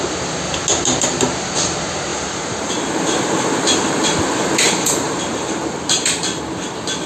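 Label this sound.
ladle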